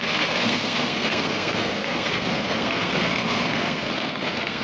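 Steady rush of wind buffeting a phone's microphone, mixed with road noise from a moving vehicle.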